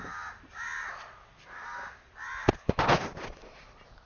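A bird calling four times, evenly spaced about three-quarters of a second apart, followed by a few sharp knocks about three seconds in.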